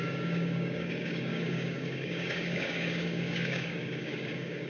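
A boat's engine drones steadily, with rough water churning and splashing around it; the splashing swells for a second or so in the middle.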